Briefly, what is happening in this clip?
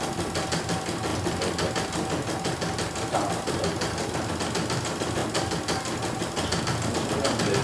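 CNY E900 computerized embroidery machine stitching a design: a steady, rapid needle clatter with a constant whine underneath.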